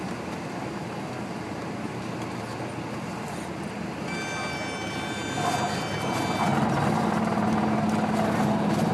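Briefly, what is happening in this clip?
Cessna 172's engine droning in the cockpit and easing off as power comes back.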